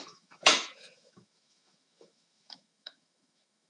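Sparse clicks of a computer mouse and online chess-move sounds during a fast game, with one louder, brief noisy burst about three quarters of a second in.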